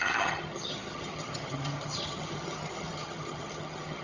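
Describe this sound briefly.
Pastry brush clinking against a ceramic bowl of melted ghee while phyllo sheets are being buttered.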